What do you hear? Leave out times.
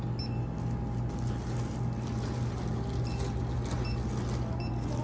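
Handheld barcode scanner at a checkout beeping as items are scanned: several short, high beeps at uneven intervals over a steady low hum.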